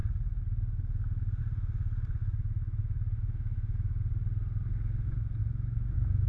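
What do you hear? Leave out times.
ATV engine running steadily under way.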